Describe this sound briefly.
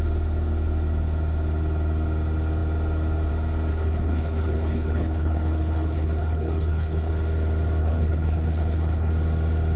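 A Cessna 172's piston engine and propeller running steadily, heard from inside the cockpit as a deep drone.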